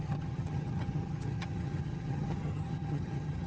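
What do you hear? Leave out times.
Steady low rumble of running aircraft equipment with a constant thin whine above it, and a few faint clicks.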